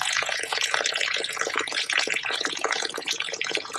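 Rinse water draining in a steady stream from the drain nozzle of an Avalon Bay EcoWash portable washing machine, splashing onto gravel ground.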